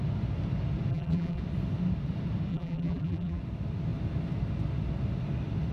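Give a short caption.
Steady low rumble of jet engines and rushing air heard inside the cabin of a SkyWest-operated Embraer E175 regional jet climbing after takeoff.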